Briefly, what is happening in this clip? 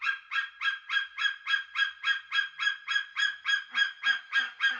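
A string of different bird calls. It opens with a stretch of busy background calling.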